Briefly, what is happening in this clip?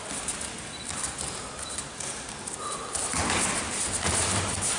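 Bare feet shuffling and thudding on foam floor mats during karate sparring.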